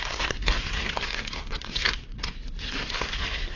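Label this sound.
plastic bag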